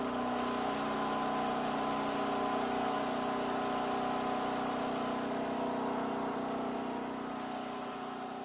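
Snow thrower's small engine running steadily, fading out slowly over the last few seconds.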